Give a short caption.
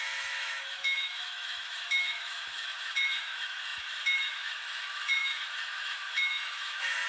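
ESU LokSound V5 Micro decoder sound of a GE Dash 8-40BW diesel, played through a tiny sugar-cube speaker in an N scale locomotive: the engine running steadily with a thin, rattly tone.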